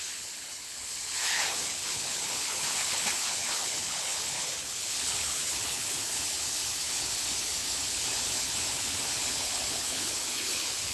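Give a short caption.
High-pressure water jet from a pressure-washer lance hissing steadily as it blasts the car's wheels, bumper and the wet concrete beneath.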